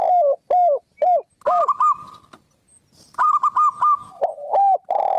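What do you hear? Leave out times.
Zebra dove and spotted dove cooing in turn.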